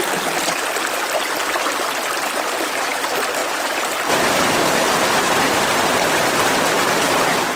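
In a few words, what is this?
creek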